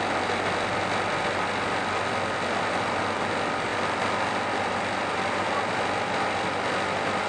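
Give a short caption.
Steady hum and hiss of a hall's air-conditioning running, with a few faint constant tones in it.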